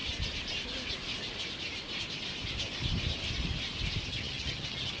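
A dense, steady chorus of many birds calling at once at a nesting colony, a high busy chatter with no single call standing out. A few low thumps come through, most of them a little past the middle.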